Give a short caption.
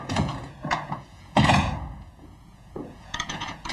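Footsteps walking away.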